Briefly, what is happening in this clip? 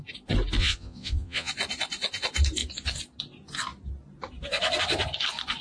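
Play-dough and a plastic plunger cutter being handled.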